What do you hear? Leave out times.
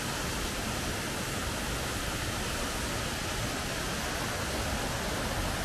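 Waterfall rushing with a loud, steady, even wash of falling water that does not change.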